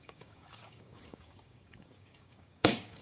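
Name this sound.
machete chopping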